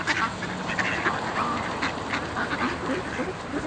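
A group of mallard ducks quacking, short calls scattered throughout.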